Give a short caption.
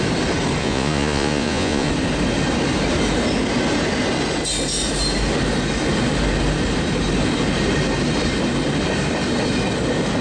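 Double-stack container train's well cars rolling past close by: a steady, loud noise of steel wheels running on the rails and the cars rattling.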